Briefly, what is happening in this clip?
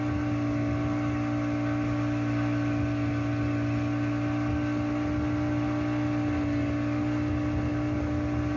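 Boat outboard motor running steadily at speed while towing a banana boat.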